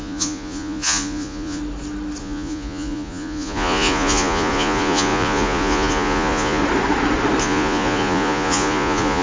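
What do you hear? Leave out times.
Small clicks and scrapes of a screwdriver turning terminal screws and handling a plastic mains plug while wires are fastened in, over a faint steady hum.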